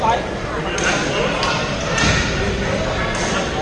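Badminton hall ambience: many people's voices chattering in a large, echoing gym, with scattered sharp knocks of rackets hitting shuttlecocks and feet on the court floor.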